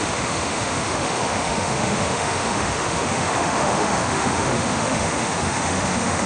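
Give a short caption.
Steady rush of river water pouring over a long, low dam weir and churning white below it.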